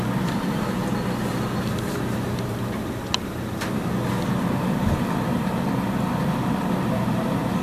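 Steady low rumble of a running vehicle engine, with one brief sharp high click about three and a half seconds in.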